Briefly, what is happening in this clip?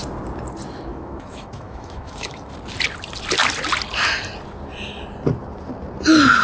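A woman lowering herself into ice-cold lake water: a few splashes and drips as she climbs in.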